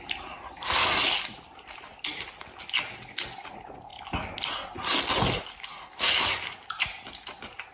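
A person eating hand-torn noodle soup with chopsticks: several short, loud slurps of noodles and broth between quieter chewing.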